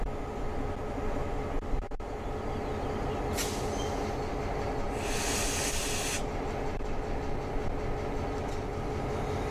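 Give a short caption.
Diesel-electric freight locomotive engine idling with a steady, even note.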